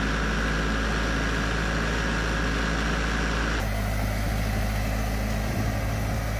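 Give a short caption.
Branson 4720C compact tractor's diesel engine running steadily while it works its front loader.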